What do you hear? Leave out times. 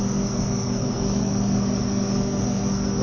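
Steady electrical hum with a constant high-pitched whine over it: background noise of the room or recording device, with no other sound.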